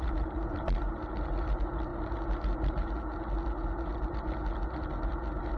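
Steady wind buffeting on the microphone and road rumble from a Hiboy S2 Pro electric scooter riding at speed on a road shoulder.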